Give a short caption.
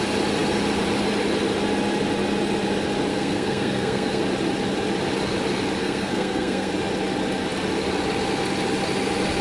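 Cummins ISC 8.3-litre inline-six diesel of a 2001 NovaBus RTS transit bus running steadily, heard from on board, with a constant low hum that holds the same pitch and level throughout.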